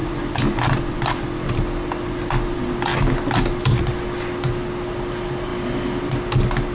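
Computer keyboard keys and mouse buttons clicking at an irregular pace, some in quick runs of two or three, over a faint steady hum.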